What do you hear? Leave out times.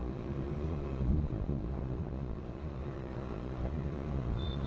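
Steady low road and engine rumble of a vehicle driving along a highway.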